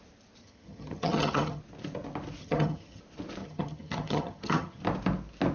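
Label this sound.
blender cup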